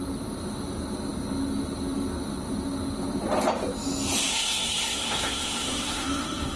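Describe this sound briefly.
Electric Sprinter train heard from the driver's cab: a few sharp clicks.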